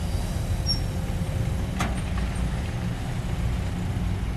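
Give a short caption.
Kobelco SK200 excavator's diesel engine running steadily while it loads a dump truck, with a faint steady tone above the rumble. Sharp knocks and clanks of dirt and rock dropping into the steel dump bed come now and then.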